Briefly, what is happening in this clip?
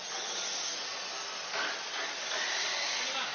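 Steady, loud noise of metalworking power tools running in an exhaust-fabrication workshop, a continuous hiss with thin, shrill high tones.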